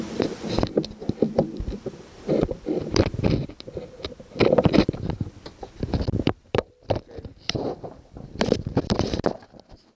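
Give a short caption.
Irregular metal clicks, taps and scraping from hand work on an outboard motor's linkage and fasteners, with patches of rubbing noise close to the microphone.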